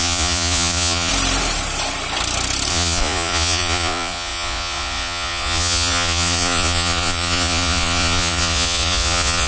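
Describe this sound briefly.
Mahindra Arjun Ultra-1 555 DI tractor's four-cylinder diesel engine revving hard as the tractor is stuck in mud.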